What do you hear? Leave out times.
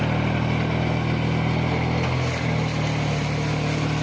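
VST Mitsubishi 180D tractor's small diesel engine running steadily under load while pulling a heavily loaded trolley.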